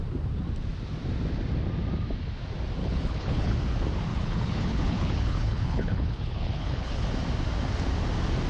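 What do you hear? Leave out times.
Airflow rushing over the camera microphone in paraglider flight, a loud low buffeting wind noise.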